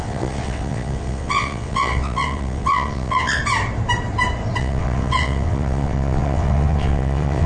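A run of about ten short, high squeaks, irregularly spaced over about four seconds, each starting with a small click, over a low steady hum.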